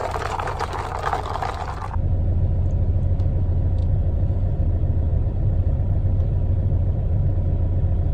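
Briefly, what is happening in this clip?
Steady low rumble of a vehicle cabin.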